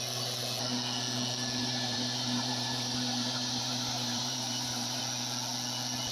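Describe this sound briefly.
Stihl backpack mist blower's two-stroke engine running at high throttle, a steady whine with a strong rush of air.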